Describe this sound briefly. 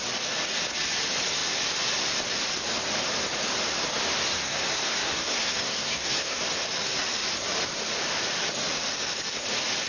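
RSE-50 X-ray spectral ore separator running: a steady, loud machine hiss and rumble, with many small clicks and rattles of ore lumps moving along its grooved metal chute.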